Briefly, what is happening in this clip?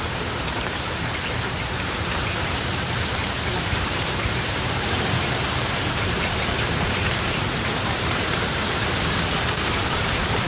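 Steady rain falling, an even hiss of drops with a constant low rumble underneath.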